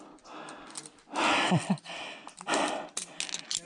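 A climber breathing hard, with a short grunt partway through, then a quick run of sharp metallic clicks near the end as the quickdraw's aluminium carabiners clink against the bolt hanger.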